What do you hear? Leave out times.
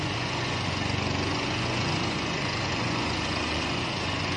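A faint, steady low motor hum with a hiss above it, slowly growing a little louder.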